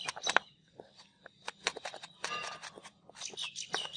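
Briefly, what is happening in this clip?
Chopper blade shaving a softwood block, slicing off curls in bursts of quick crackly strokes.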